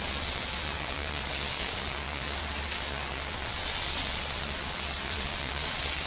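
Water from a plastic bucket splashing and pouring onto a flooded, soaked area rug, over a steady low hum.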